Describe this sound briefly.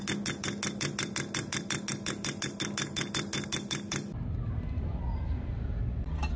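Hand hammer striking a flattened nail blade on the anvil face of a steel bench vise.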